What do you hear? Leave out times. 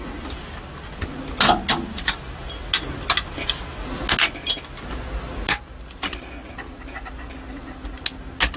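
Hobby side cutters snipping orange plastic wheel parts free of a model kit's runner: scattered sharp clicks, several of them close together.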